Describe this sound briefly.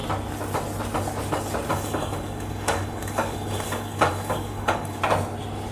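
Silicone spatula stirring and scraping thick Mysore pak batter in a nonstick pan, with repeated soft knocks and scrapes against the pan.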